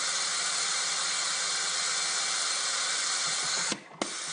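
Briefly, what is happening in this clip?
Komax Cosmic 42R automatic coaxial cable stripping machine running two stripping cycles.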